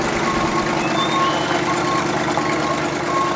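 Yard tractor engine running steadily while backing a trailer, its reversing alarm giving repeated short beeps.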